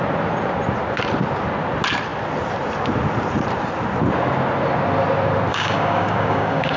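Baseball bat striking pitched balls during batting practice: two sharp cracks of contact about three and a half seconds apart, the first the loudest, with a couple of fainter clicks near them.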